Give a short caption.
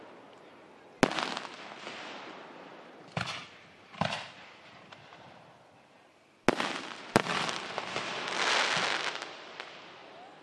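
Aerial firework shells bursting.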